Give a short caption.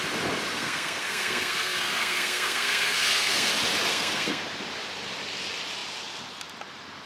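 A Mitsubishi SUV driving through deep floodwater on a street.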